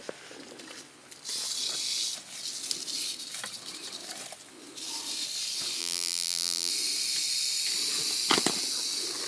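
Rattlesnake rattling: a steady high dry buzz in two bouts, a short one about a second in and a longer one from about four and a half seconds in that stops just before the end. Footsteps crunch faintly in dry leaves and brush, with one sharp snap near the end.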